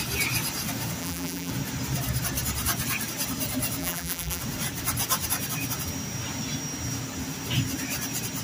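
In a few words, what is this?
paintbrush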